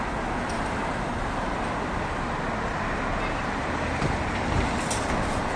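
Steady city road traffic: cars driving past on a multi-lane street, with a brief high hiss a little over four and a half seconds in.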